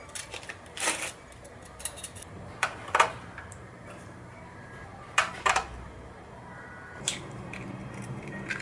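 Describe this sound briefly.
Cabbage shaved with a hand-held slicer into a glass bowl.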